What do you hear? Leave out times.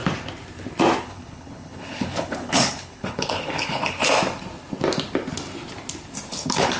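Hands handling a taped cardboard box: scattered light scrapes, taps and clicks on the cardboard.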